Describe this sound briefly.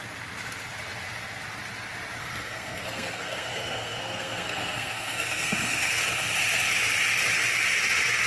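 HO scale model trains running on the layout's track: a steady whirring of small electric motors and metal wheels on rail.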